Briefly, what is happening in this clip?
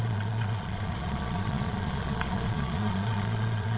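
Engine and propeller of a Comco Ikarus C42B ultralight in cruise flight, a loud steady drone heard from inside the cockpit.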